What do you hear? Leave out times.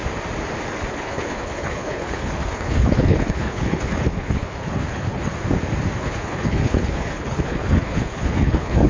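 A steady rushing noise.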